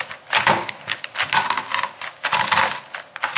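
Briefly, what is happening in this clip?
A plastic Ziploc bag crinkling as it is opened and handled and cream-free Oreo cookies are dropped into it. Later, the cookies crunch and the plastic rustles under repeated strokes of a wooden rolling pin as they are crushed into crumbs inside the sealed bag.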